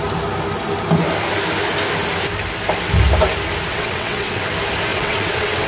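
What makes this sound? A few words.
boiling water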